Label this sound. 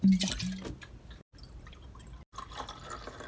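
pouring liquid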